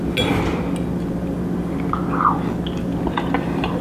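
A person chewing a mouthful of blackened Spanish mackerel, faint, with a sharp click about half a second in and a few soft wet mouth clicks after.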